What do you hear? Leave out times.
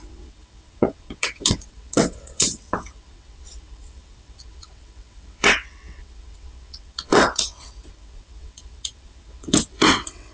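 Sharp clicks and taps from small plastic and metal phone parts being pressed into place: a smartphone motherboard being seated in its frame and flex-cable connectors being snapped onto it. The clicks come singly or in small clusters.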